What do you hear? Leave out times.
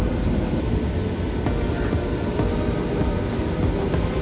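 Jet airliner cabin noise heard from a window seat over the wing: a steady low engine and rolling rumble as the plane taxis.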